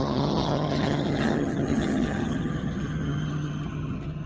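Steady low rumble of an aircraft passing overhead, easing slightly near the end.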